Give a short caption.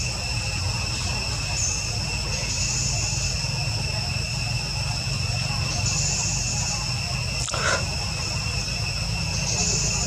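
Insects droning steadily on several high pitches at once.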